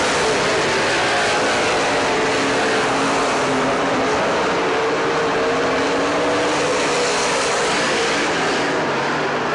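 Super stock race cars' engines running at speed around a dirt oval track, a loud steady drone whose pitch wavers slightly as the pack laps.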